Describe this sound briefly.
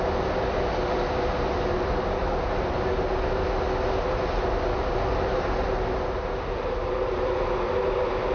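Steady machinery drone of the Mega Smeralda cruise ferry underway, heard on its open deck: an even rushing noise with two steady hum tones on top.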